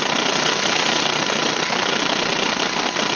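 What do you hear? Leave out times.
Steady road and engine noise inside a moving car's cabin, even in level throughout, with a faint steady high tone running through it.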